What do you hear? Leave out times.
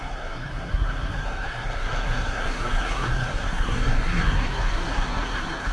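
Engine of an off-road 4x4 SUV pulling through a deep muddy rut, revving up and down several times.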